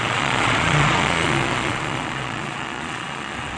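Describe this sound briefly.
Steady blowing whir of an electric heat gun used to shrink window-tint film onto car glass.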